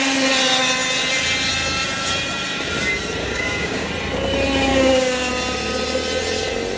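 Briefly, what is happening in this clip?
Several F100 racing karts with 100cc two-stroke engines lapping the track. The engines' pitch rises and falls as the karts accelerate and pass, and the sound swells loudest several times as the pack goes by.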